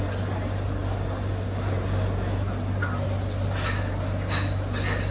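Steady low mechanical hum of refrigeration or ventilation machinery, with a few faint clicks of a metal ice-cream scoop against the tub about three and a half to four and a half seconds in.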